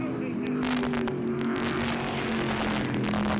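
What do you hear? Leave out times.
A field of modified race cars running laps of a short oval, the engine notes rising and falling as they go through the turns and down the straights.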